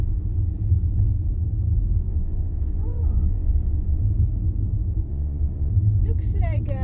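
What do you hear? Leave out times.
Steady low rumble of a car's engine and tyres, heard from inside the cabin while driving.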